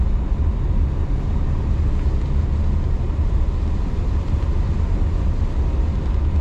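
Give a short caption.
Car driving on a wet dirt road, heard from inside the cabin: a steady low rumble of engine and tyres.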